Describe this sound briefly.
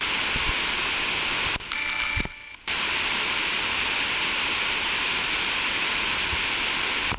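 Loud, steady hiss of falling water from Victoria Falls, which cuts in and drops back abruptly several times.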